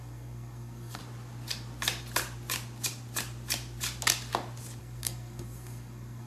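Tarot cards being shuffled by hand, a faint run of quick, irregular card flicks and taps from about a second in until a little past five seconds.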